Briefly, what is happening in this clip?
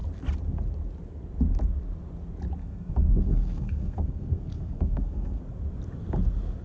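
Wind buffeting the microphone on a plastic sit-on-top kayak at sea, as an uneven low rumble.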